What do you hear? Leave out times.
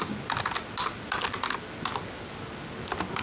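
Typing on a computer keyboard.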